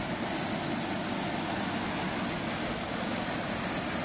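Drying fans on a touchless automatic car wash gantry blowing air, a loud, steady rush with no change.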